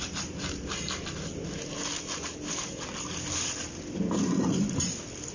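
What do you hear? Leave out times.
Plastic wrapping on sewing machine heads crinkling as it is handled, in quick rustles and crackles.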